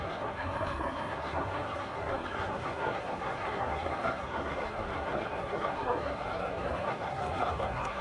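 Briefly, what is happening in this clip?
Tinplate model trains running on three-rail steel track: a steady running noise of metal wheels and motors on the rails.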